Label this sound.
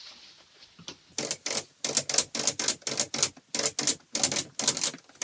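paper backdrop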